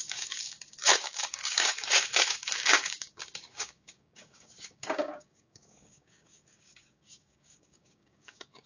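Foil Pokémon booster pack wrapper being opened, crinkling and tearing for about four seconds, then a short rustle and faint handling of the cards.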